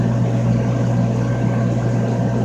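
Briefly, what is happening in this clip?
Steady low hum under an even wash of water noise from aquarium pumps and filters running.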